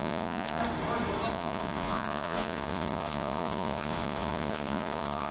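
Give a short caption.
A steady low machine hum with faint voices talking in the background, and a few light clicks.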